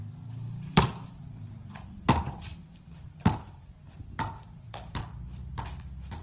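Overhand volleyball serve: a sharp slap of the hand on the ball about half a second in, then the ball bouncing on concrete, the bounces coming quicker and fainter as it settles.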